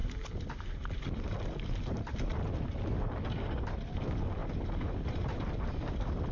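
Fuji Addy mountain bike rolling fast down a loose gravel and dirt trail: wind rushing over the GoPro's microphone, tyres running over stones, and frequent rattling clicks from the bike.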